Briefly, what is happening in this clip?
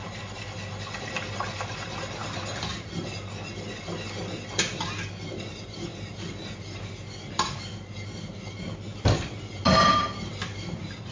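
A utensil stirring a starch-and-water mixture in a stainless steel pot, scraping and clinking against the pot.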